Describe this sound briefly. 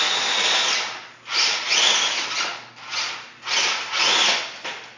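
Grave Digger Trax toy RC monster truck's small electric drive motors and gearing whirring with a high whine as it is driven.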